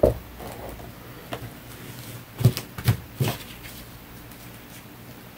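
A few soft knocks, one about half a second in and a quick cluster of three a little past halfway, from a paint-covered vinyl record being tilted and set back down on the cups it rests on, against quiet room tone.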